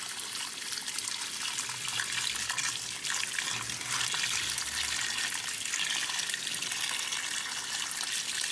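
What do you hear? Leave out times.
LG top-load washer filling: water pours and splashes into the tub in a steady rush.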